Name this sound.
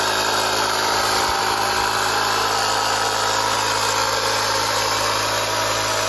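air compressor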